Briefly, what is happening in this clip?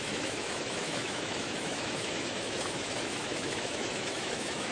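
Waterfall: water pouring down in a steady, unbroken rush.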